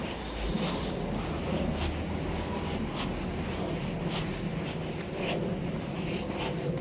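Footsteps on a pavement, about two steps a second, over a low steady rumble.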